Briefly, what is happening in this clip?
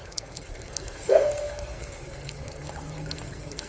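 Shallow creek water trickling steadily over stones and leaves.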